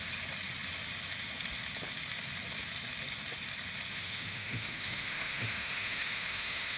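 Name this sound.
frying fish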